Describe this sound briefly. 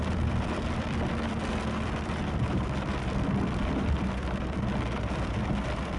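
Inside a car driving in heavy rain: the engine runs steadily under a loud hiss of rain and wet road.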